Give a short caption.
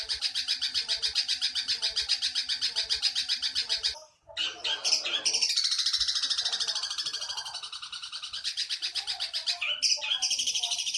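Oriental dollarbird calls: a fast, harsh chattering of rapidly repeated notes, broken by downward-sliding phrases, in a sped-up recording.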